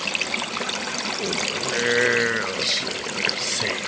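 Water running and splashing steadily through a small gold sluice box over V-mat carpet and expanded metal riffles. A man's short voiced hum comes about one and a half seconds in.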